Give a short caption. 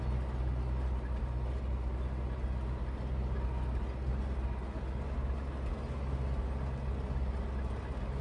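Belarus 820 tractor's four-cylinder diesel engine running steadily under load while pulling a plough, heard from inside the cab.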